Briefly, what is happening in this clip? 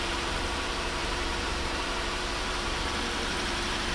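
2012 Jeep Wrangler's 3.6-litre Pentastar V6 idling steadily with the hood open, warming up on its first run after an engine oil cooler replacement.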